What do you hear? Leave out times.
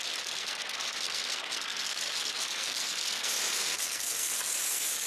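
Steady rushing wind noise on the microphone of a camera riding on a moving bicycle.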